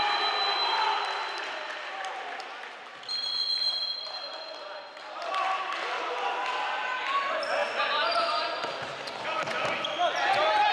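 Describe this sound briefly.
Futsal game play on a wooden indoor court: shoes squeaking on the floor, the ball being kicked and bouncing, and players shouting, echoing in the hall.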